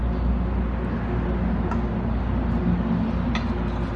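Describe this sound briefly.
A metal spoon stirring a thick paste in a stainless steel bowl, with a few sharp clinks of spoon on metal.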